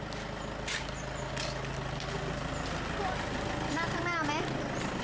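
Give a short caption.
Vehicle engine idling with a low, steady hum through most of the stretch, under a few short bursts of talk.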